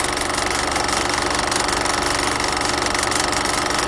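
Reel-to-reel film projector running with a steady, fast mechanical rattle.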